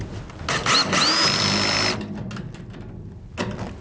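Cordless drill driving locking nuts onto small machine bolts: the motor whine rises and holds steady for about a second and a half, then stops, and starts again near the end. A short clatter comes right at the start.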